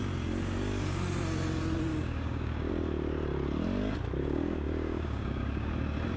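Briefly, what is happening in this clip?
KTM 250 XC-F dirt bike's single-cylinder four-stroke engine revving hard. Its pitch rises and falls again and again with throttle and gear changes.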